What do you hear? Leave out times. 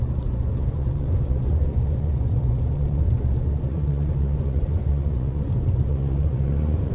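Steady in-cabin road noise of a car driving on rain-wet pavement: a low rumble of engine and tyres with a hiss of wet road over it.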